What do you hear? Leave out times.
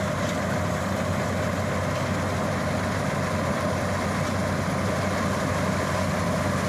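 Bizon Z056 combine harvester's SW 400 six-cylinder diesel engine running steadily under load as the combine cuts and threshes wheat, with the machinery's clatter mixed in. It grows a little louder as the combine comes closer.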